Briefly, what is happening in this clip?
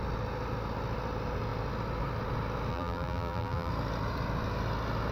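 Kubota MU5501 4WD tractor's diesel engine working steadily under load as it drives a rotavator through deep paddy mud.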